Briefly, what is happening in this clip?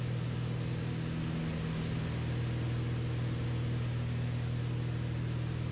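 The twin six-cylinder piston engines and propellers of a Beechcraft Baron B55 running steadily in flight, heard inside the cabin as a constant low hum over a steady rush of noise.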